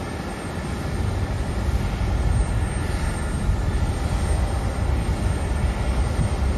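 Steady jet airliner noise from a parked Embraer 170: a low rumble with a thin high whine, growing a little louder about one and a half seconds in.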